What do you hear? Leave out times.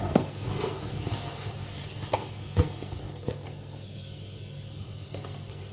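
Handling noises as a hand blender's box and packaging are handled: a few sharp knocks and faint rustling over a steady low hum.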